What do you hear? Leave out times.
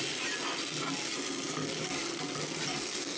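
Beaten eggs sizzling on low heat in a small cast iron skillet, while a slotted spatula scrapes under the egg's edge and clicks against the pan a few times.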